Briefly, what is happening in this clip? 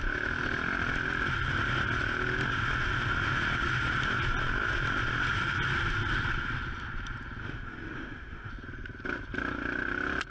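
Dirt bike engine running while riding a rough dirt track, its level rising and falling.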